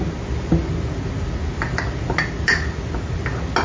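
Sifted flour being tipped and scraped from a small bowl into a glass mixing bowl with a metal spoon: about half a dozen light clicks and taps of spoon and bowl against the glass in the second half, the sharpest about two and a half seconds in.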